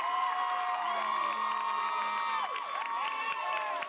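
A crowd cheering and screaming, with many high voices held and gliding over one another without letting up.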